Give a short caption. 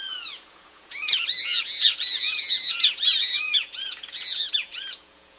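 Great kiskadee (bem-te-vi) calling.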